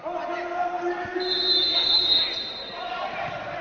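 Referee's whistle blown once for about a second and a half, signalling a futsal free kick, over a long held shout from spectators in a sports hall. A single ball thud comes about a second in.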